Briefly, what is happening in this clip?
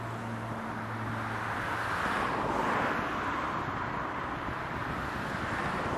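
Road traffic noise.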